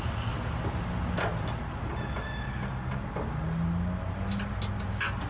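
A few short sharp metallic clicks as screws and the sheet-metal hopper panel of a pellet grill are handled, the loudest near the end, over a steady low engine rumble.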